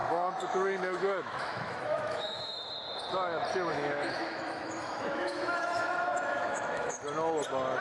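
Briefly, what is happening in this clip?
Basketball game in a large gym: a ball bouncing on the hardwood and players' and spectators' voices calling out, with the hall's echo.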